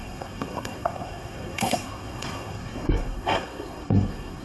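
Small clicks and creaks of a screwdriver driving screws into a pine speaker cabinet, with a sharp double click a little under two seconds in. Dull knocks of the wooden box being handled follow, at about three and four seconds in.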